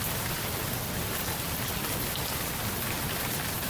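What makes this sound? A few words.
rain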